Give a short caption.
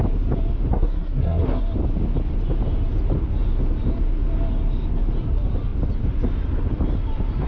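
Nissan 300ZX's V6 and the road and wind noise of the car driving along: a steady, heavy low rumble with irregular short knocks and buffets.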